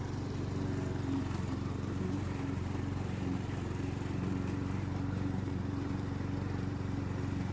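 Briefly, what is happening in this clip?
Roller lawn mower's petrol engine running steadily at a constant pitch while mowing.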